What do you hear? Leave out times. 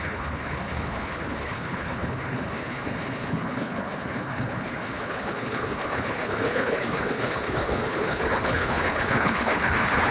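Lego train with two electric train motors running along plastic Lego track at about half speed: a steady whirring rattle of motors and wheels.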